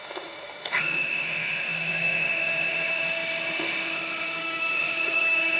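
CNC plasma cutter's stepper motor whining steadily at one pitch while jogging the torch head across the gantry. The whine starts about half a second in.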